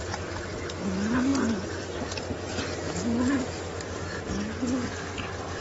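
Cats meowing while they crowd around food. Three low calls, each rising and then falling in pitch over about half a second, come about one and a half seconds apart.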